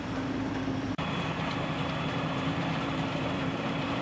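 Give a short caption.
Self-propelled forage harvester running steadily while cutting and chopping green forage, a continuous mechanical hum with a steady high whine.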